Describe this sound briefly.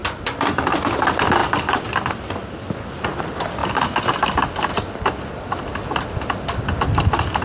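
Spool of barbed wire turning on an EZ-Barb holder clamped to a steel T-post as wire is pulled off it: a fast, irregular clicking and rattling of wire against the holder's metal frame, which stops briefly a few times.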